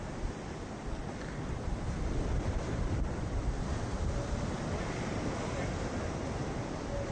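Choppy sea water washing and splashing steadily, with wind gusting on the microphone.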